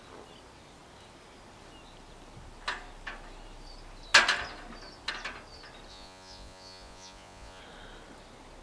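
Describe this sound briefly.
Level-crossing barrier booms rising.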